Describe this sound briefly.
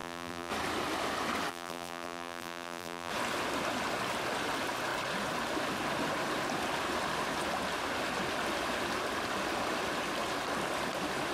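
Shallow stream rippling and running over stones, a steady rush of water.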